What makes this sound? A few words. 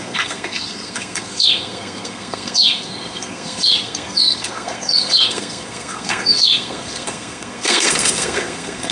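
parrot wings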